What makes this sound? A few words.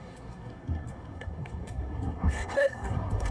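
truck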